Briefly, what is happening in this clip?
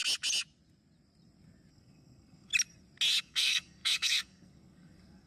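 Male black francolin (kala teetar) calling.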